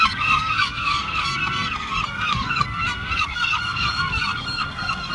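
A flock of gulls calling, many short calls overlapping in a continuous chorus that starts abruptly.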